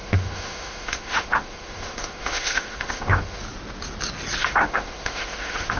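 Glossy pages of a thick paperback catalog being turned by hand, one after another: a string of short paper swishes and flicks, with a few soft thumps.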